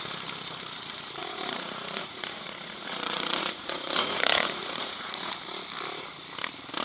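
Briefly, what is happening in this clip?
Motocross bike engine revving hard and backing off again and again as the rider races the track, heard from the rider's helmet camera.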